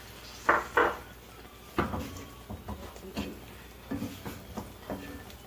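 Wooden spatula knocking and scraping against a frying pan as chicken is stir-fried: two sharp knocks about half a second in, a heavier one soon after, then a run of lighter knocks.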